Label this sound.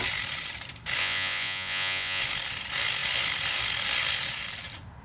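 electric ratchet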